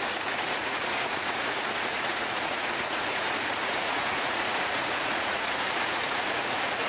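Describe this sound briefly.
Heavy rain falling steadily as an even hiss, with no let-up.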